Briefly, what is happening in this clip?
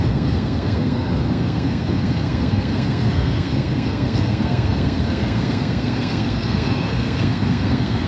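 BNSF double-stack container train rolling past close by: a steady rumble of steel wheels on rail with clickety-clack.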